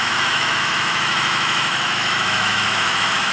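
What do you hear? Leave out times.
Ford 6.0 Power Stroke V8 turbo-diesel running steadily with a high-pitched whine, cold, with its number 5 cylinder running weak.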